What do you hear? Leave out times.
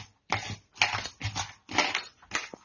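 Boiled mashed potato being squeezed and mixed by hand with spices in a plastic bowl.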